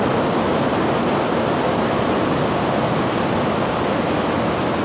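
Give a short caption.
Steady rushing noise of the Kurobe River below the bridge, with the rumble of the Kurobe Gorge Railway trolley train on the steel bridge slowly fading as the train pulls away into the tunnel.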